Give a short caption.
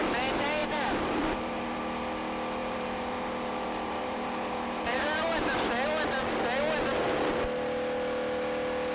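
V8 stock car engine heard from inside the cabin, running hard at a steady pitch as the car laps the oval.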